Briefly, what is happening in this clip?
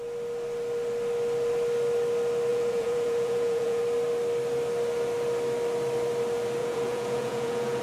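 Steady machine hum in a shop.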